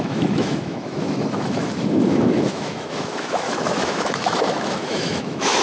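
Wind buffeting the microphone and choppy water slapping around a boat. A hooked bass thrashes at the surface beside a landing net, giving short bursts of splashing, the clearest about five and a half seconds in.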